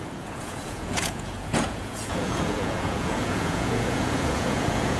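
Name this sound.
table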